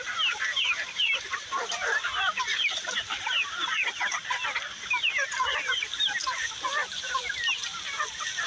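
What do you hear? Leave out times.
A flock of chickens clucking and calling continually, many short calls overlapping one another.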